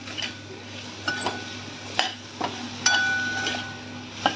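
A steel spoon stirring spiced raw mango pieces in a stainless-steel kadhai: irregular scrapes and clinks of metal on the pan, a few ringing briefly, over a faint sizzle of the pieces frying in oil.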